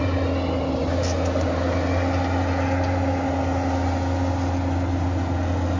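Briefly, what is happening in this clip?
Compact track loader's diesel engine running steadily with an even low drone while its bucket shoves large limestone boulders.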